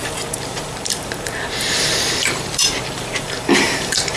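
Close-up eating sounds: chewing of stewed broccoli and cucumber-tomato salad, with a few sharp clicks of a plastic fork on the plate, the loudest about three seconds in.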